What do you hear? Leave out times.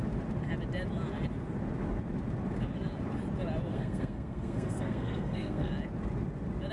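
Steady road and engine noise inside a moving car's cabin, with a woman's voice talking over it now and then.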